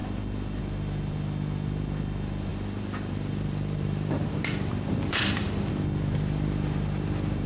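Steady low hum with a faint high whine under a quiet pause, broken about four and a half seconds in by two short sharp clicks, the second louder.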